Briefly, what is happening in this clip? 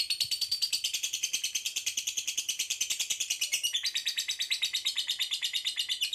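Lovebird calling.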